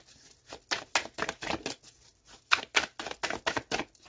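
A deck of tarot cards being shuffled by hand: a quick, uneven run of soft card clicks and slaps as the cards are fed from one hand into the other.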